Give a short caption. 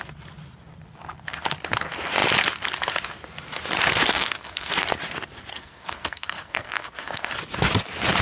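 Tissue paper crinkling and tearing as an English bulldog puppy chews and rips at it, in irregular bursts.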